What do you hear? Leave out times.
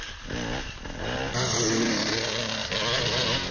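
Two-stroke Husqvarna enduro dirt bike engine revving up and down under load as it climbs a steep dirt bank.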